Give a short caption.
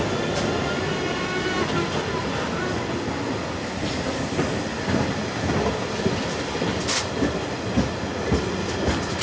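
Freight train wagons rolling past at speed: a steady rumble with wheels clacking over the rail joints.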